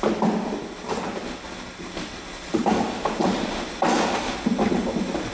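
Wooden beehive frames knocking and scraping against each other and the wooden hive box as a frame is lifted out and set back in, about six short knocks, the loudest a little past the middle.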